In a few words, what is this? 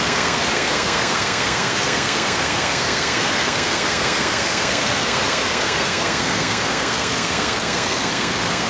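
rain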